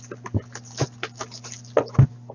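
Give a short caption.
Cardboard trading-card box being torn open and its foil-wrapped card packs pulled out and ripped: repeated bursts of tearing and crinkling with a few sharp clicks. A faint steady hum runs underneath.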